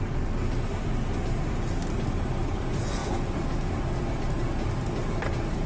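Meat sizzling on a tabletop yakiniku grill: a steady crackling hiss over a low, even rumble, with a few light clicks and a brief louder hiss about two and a half seconds in.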